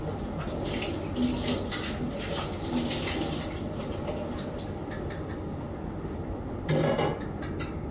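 Mutton curry being stirred in a metal pan, the wet gravy sloshing and scraping irregularly for a few seconds. About six and a half seconds in there is one loud metallic clank, followed by a couple of small clicks.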